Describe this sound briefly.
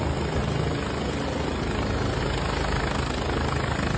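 Helicopter hovering close by, its rotor beating steadily over continuous engine and rotor-wash noise.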